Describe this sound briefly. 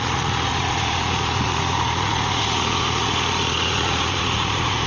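Eicher tractor's diesel engine running steadily as the tractor works in deep, waterlogged mud where it has got stuck.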